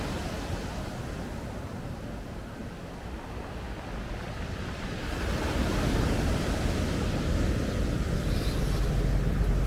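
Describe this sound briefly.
Sea surf washing and breaking on a rocky shore, with wind buffeting the microphone.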